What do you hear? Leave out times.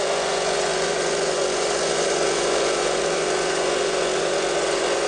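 Radio-controlled Volvo L250G wheel loader model running with a steady motor hum at one fixed pitch.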